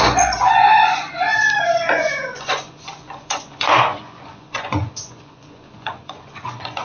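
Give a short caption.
Scattered clicks and knocks of an Ariston electric water heater's heating element and flange fittings being worked loose and pulled from the tank.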